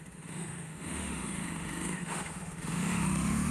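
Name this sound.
motorcycle engine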